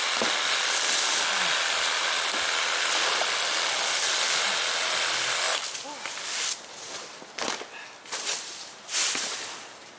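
A large sheet of EPDM rubber roofing dragged across OSB roof decking: a steady, rough scraping rustle for about six seconds, then a few shorter tugs and a sharp snap about seven and a half seconds in.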